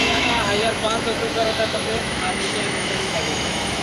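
Steady background noise of an industrial workshop, with indistinct voices mixed in.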